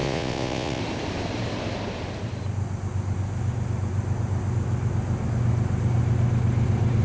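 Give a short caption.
Freight train of open hopper cars and tank cars rolling past at speed.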